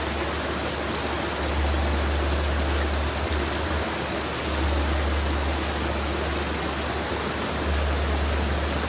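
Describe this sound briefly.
Mountain river flowing, a steady rush of water.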